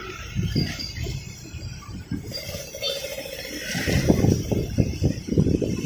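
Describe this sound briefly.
Road traffic.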